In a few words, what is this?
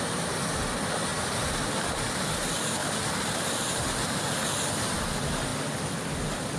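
ocean waves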